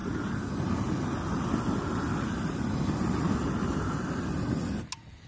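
GrillGun high-power propane torch burning at full flame, a steady rush of burning gas, as it is swept over weeds and clover to scorch them. The sound drops away sharply about five seconds in.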